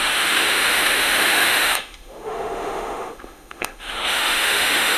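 Air being drawn hard through a Wotofo Profile 1.5 rebuildable dripping atomizer fired at 66 W, with the coil vaporising the liquid: a steady hiss of about two seconds, a quieter pause about two seconds in, then a second hiss of about two seconds that stops suddenly.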